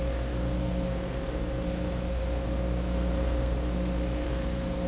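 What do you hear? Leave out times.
Steady electrical hum: a low drone with a few constant higher tones over a faint hiss, with no program sound.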